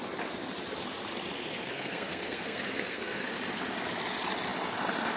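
Steady rush of water from a small waterfall spilling into a rock pond, growing slightly louder toward the end.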